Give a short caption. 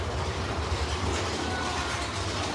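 Roller coaster train running along its track, a steady rattling rumble.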